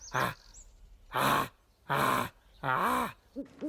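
Lion roaring in a run of short grunting calls, four of them, each a loud 'ah' that falls in pitch.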